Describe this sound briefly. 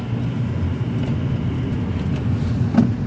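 Road noise heard inside a moving car's cabin.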